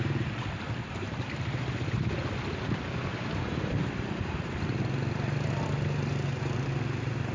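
Floodwater sloshing and splashing as a car and a motorbike drive slowly through deep water, over a steady engine hum. The hum thins out in the middle, where a few sharper splashes stand out, and comes back strongly about four and a half seconds in.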